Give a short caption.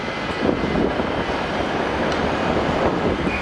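Demolition excavator working: its diesel engine running steadily under load while the hydraulic crusher jaw bites into the concrete wall, with irregular crunching and breaking of concrete and debris.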